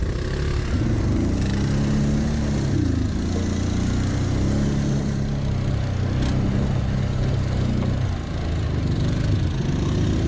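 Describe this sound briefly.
Kawasaki KVF 750 Brute Force quad's V-twin engine running under load, its pitch rising and falling again and again as the throttle is opened and eased.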